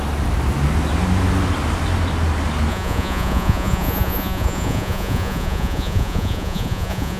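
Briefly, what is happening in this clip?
Urban street traffic: a steady rumble of cars on the road beside the sidewalk.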